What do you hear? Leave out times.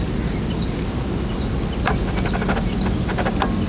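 Footsteps of a person walking along a dirt path through grass, with scattered short scuffs and clicks over outdoor background noise.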